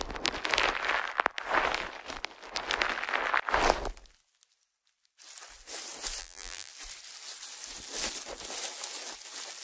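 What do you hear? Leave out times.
Plastic bubble wrap crinkled, rubbed and crumpled by hand close to the microphone, making dense, irregular crackling.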